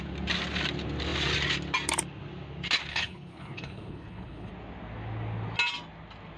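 Rummaging in a sack of scrap steel: the woven sacking rustles and the metal pieces clink and scrape, with a few sharp metallic clicks, as a flat steel plate is pulled out.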